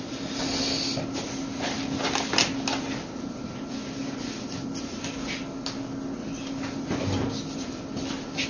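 A steady low electrical hum, with scattered clicks and rustling from handling things close by.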